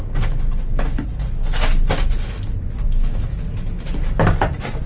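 Cardboard sneaker box being opened by hand and the tissue paper inside rustled and crinkled, in short irregular bursts.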